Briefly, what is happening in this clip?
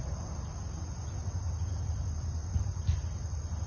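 Steady, high-pitched insect chorus, typical of crickets, over a low rumble.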